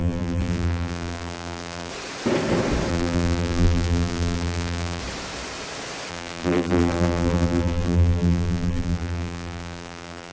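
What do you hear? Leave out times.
Thunderstorm sounds: steady rain with four rolling peals of thunder, each starting suddenly and rumbling away.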